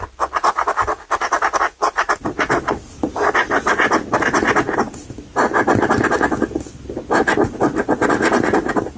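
A coin scratching the coating off a scratchcard in quick back-and-forth strokes, in several bursts with short pauses between them. It stops suddenly near the end.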